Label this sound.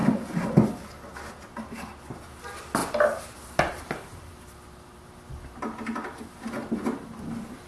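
shop vac unit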